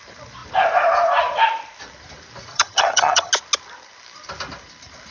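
Dogs barking: a burst of barking about half a second in, then a rapid run of about six sharp yaps.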